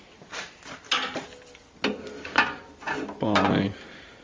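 Sharp clicks and light knocks of a wooden folding ruler being unfolded and laid inside a sheet-metal cabinet, several separate strikes. A short hum of voice comes about three and a half seconds in.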